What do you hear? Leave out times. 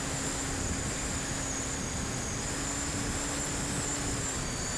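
Electric motor and propeller of a Volantex Ranger 1600 RC plane running under steady throttle, heard from a camera on the plane over wind rush.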